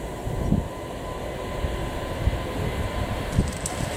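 Airbus A380's four jet engines rumbling as the airliner rolls along the runway, growing slightly louder, with a thin steady whine over the low rumble.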